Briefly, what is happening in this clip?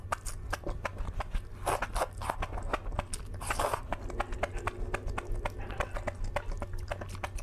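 Close-miked wet chewing and slurping of spicy enoki mushrooms eaten from chopsticks.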